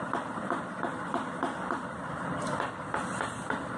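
A fork's metal tines tapping down through rolled mini pizza dough rounds onto the work surface as the dough is pricked full of holes: sharp taps at about three a second, with a short pause about two seconds in.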